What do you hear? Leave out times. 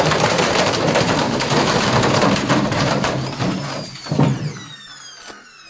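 Indesit washing machine spinning with a heavy brick in its drum.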